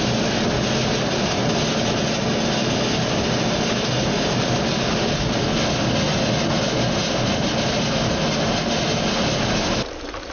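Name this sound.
winery machinery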